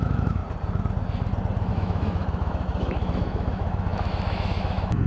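Indian Thunder Stroke 111 V-twin running at low revs with a steady, even beat. Near the end it gives way to louder engine and road noise as the motorcycle rides at speed.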